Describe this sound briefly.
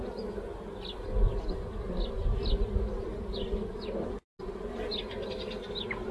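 Buckfast honeybee colony buzzing steadily from an open hive, a continuous hum.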